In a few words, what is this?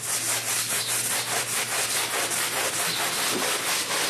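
scrub brush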